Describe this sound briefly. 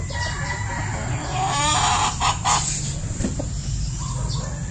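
Chickens clucking, with runs of quick short clucks and a rooster crowing.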